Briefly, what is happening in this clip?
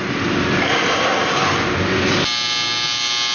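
AC TIG welding arc on aluminium, a steady electric buzz.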